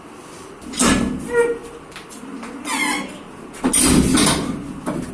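Heavy iron plates on a loaded axle bar clank and creak as the bar, about 658 kg, is strained a centimetre or two off its stacks, with the lifter's strained grunts. The loudest bursts come about half a second in and about three and a half seconds in.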